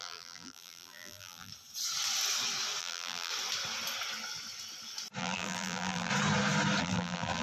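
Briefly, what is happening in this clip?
Batter and fritters deep-frying in hot oil in a steel kadai, with a steady sizzling hiss.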